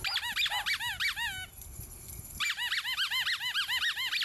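Small dog yipping in fast runs of high-pitched, squeaky yelps, about six a second, with a short pause a little before the middle.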